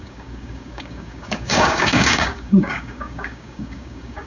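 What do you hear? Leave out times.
A cat jumping down off a stack of cardboard boxes.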